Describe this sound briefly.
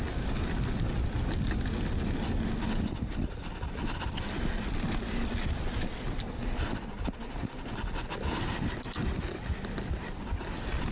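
Knobby mountain-bike tyres rolling over a concrete skate-park bowl.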